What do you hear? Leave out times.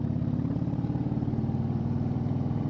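Harley-Davidson motorcycle's V-twin engine running steadily while the bike is ridden.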